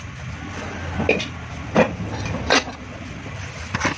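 Three sharp knocks about two-thirds of a second apart, then a few lighter ones near the end, over a low steady hum. These are the emptied steel A/C compressor shell being set down and shifted on a platform scale.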